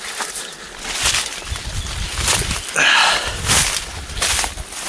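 Footsteps of a person wading through dense undergrowth, with leaves and stems brushing and rustling against him in irregular strokes, one louder swish about halfway.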